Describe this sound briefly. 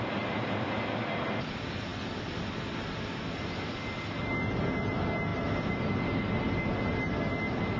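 Forklift running with its hydraulics working a rotating coil clamp: a steady mechanical noise with a thin, high, steady whine.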